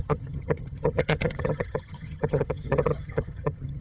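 Small waves slapping and knocking against the hull of a wooden outrigger fishing boat in quick, irregular knocks, several a second, over a low rumble of wind on the microphone.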